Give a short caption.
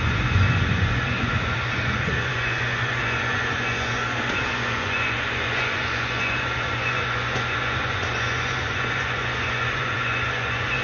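HO-scale model train running on its layout: a steady whine and rail rumble with a low hum underneath.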